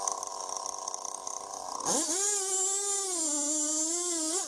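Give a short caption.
Large two-stroke chainsaw cutting into the trunk of a huge tree, running hard throughout, its engine pitch wavering up and down as the chain bites and eases in the wood.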